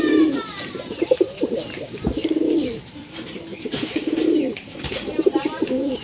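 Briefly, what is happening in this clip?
Male domestic pigeon (a young kolongan racing cock) cooing over and over at a hen.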